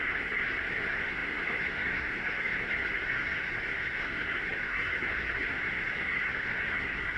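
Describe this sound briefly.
Steady rolling noise of a four-wheel OO gauge model wagon's wheels on the rails, heard close up from a camera riding on the wagon.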